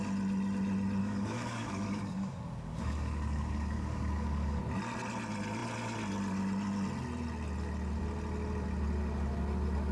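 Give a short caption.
Ferrari F12 N-Largo's V12 engine running at idle and revved a few times, the pitch rising and falling between a deep idle drone and higher revs.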